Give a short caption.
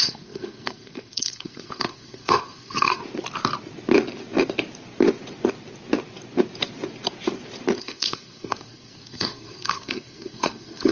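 Close-miked biting and chewing of hard, dry, crumbly pieces.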